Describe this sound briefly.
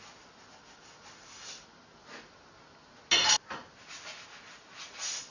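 Frying pan clanking down on a gas hob's grate and a ladle knocking against the pan.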